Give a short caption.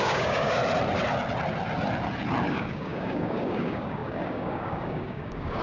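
Northrop F-5N Tiger II jet fighters, twin J85 turbojets, flying passes overhead.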